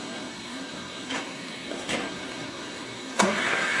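Steady electrical hum from the surface grinder, with a couple of faint clicks. About three-quarters of the way in, the K.O. Lee surface grinder's spindle motor switches on with a click and spins up into a steady whine.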